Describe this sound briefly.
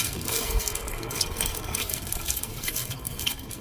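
Metal hand tools clinking and clattering as they are handled and set down on a wooden table.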